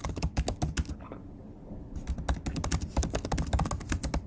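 Typing on a computer keyboard: a fast, uneven run of key clicks, with a brief pause about one and a half seconds in.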